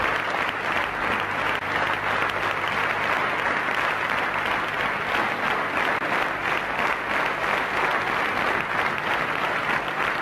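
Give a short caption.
Long, steady applause from a large crowd of people clapping, dense and unbroken.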